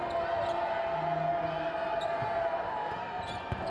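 Steady arena crowd noise at a college basketball game, with a basketball being dribbled on the hardwood court.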